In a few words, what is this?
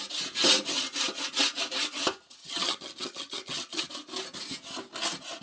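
rubbing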